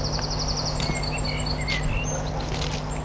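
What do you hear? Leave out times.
Outdoor rural ambience.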